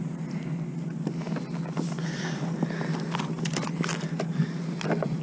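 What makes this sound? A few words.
fish handling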